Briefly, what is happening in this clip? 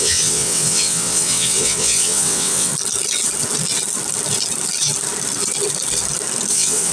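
Wooden spatula stirring pasta in a nonstick pan: faint scrapes and light clicks against the pan.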